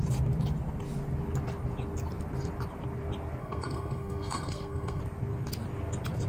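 Eating noodles: quiet chewing with small clicks of a fork against the bowl, and one sharper clink of the fork on the bowl about four and a half seconds in.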